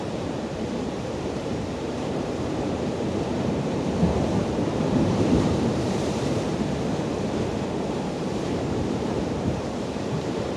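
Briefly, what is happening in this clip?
Rough sea waves breaking and foaming over shoreline rocks.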